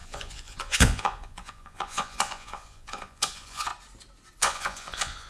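Scattered plastic clicks and taps from the circuit board and plastic housing of a Porsche 987 climate control unit being handled and fitted back together. There is a heavier knock about half a second in and a quick run of sharp clicks near the end.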